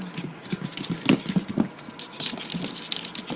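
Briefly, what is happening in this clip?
Shih Tzu puppy's claws pattering on the floor as it moves about: quick, irregular light taps.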